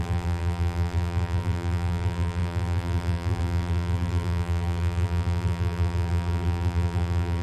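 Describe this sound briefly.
Tractor engine running steadily close by, hitched to a fertilizer buggy, with a fast even pulse.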